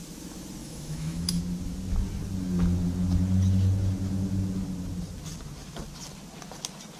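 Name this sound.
scissors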